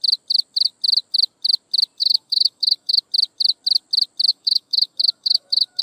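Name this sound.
insect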